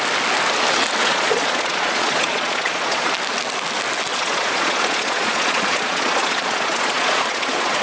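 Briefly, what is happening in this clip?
Fried rice sizzling in a wok over a campfire as it is stirred with a metal ladle, a steady rain-like hiss broken by scattered clicks and scrapes of the ladle against the pan.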